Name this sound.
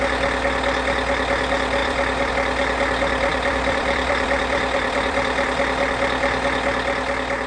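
engine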